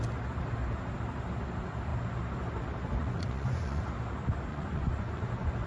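Steady low background hum and rumble, with no clear event in it.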